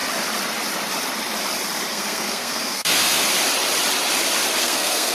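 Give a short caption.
Shallow rocky stream tumbling over small cascades and waterfalls.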